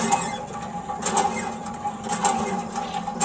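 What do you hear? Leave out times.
Small electric mini water pump motor running with a steady whine, feeding the miniature hand pump's spout.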